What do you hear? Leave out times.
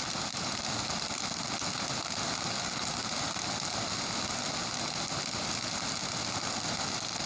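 Brush pile of green juniper bushes burning: a steady hiss of flame with frequent sharp crackles and pops throughout.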